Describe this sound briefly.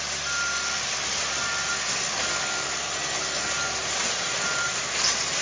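Excavator engine running steadily while a backup alarm sounds short repeating beeps in several spells. There are bursts of crashing and cracking from demolition debris being moved at intervals.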